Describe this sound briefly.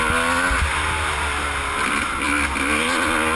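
Yamaha YZ250 dirt bike engine heard from an onboard camera.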